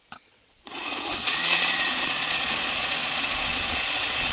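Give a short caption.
Electric blender blending diced pumpkin with coconut milk.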